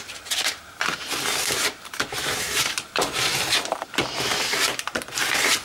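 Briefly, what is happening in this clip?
Plastic scraper tool rubbed back and forth over transfer tape laid on cut vinyl, burnishing it down: a run of short, scratchy strokes along with the rustle of the sheet being handled.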